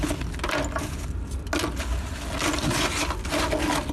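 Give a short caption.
Gloved hand raking through leftover charcoal and ash in a metal grill tray. Chunks of charcoal scrape and clink.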